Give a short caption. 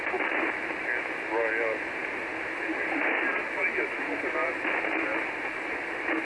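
Single-sideband voice from a 40-metre amateur radio transceiver's speaker: another station talking through band noise, the audio thin and band-limited, with a few crackles of static.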